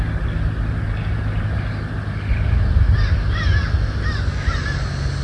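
A bird gives a run of about six short calls in quick succession, starting about two and a half seconds in, over a steady low rumble.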